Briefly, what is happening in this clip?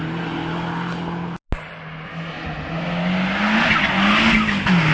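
Hill-climb race cars climbing past at high revs, their engines holding a steady note.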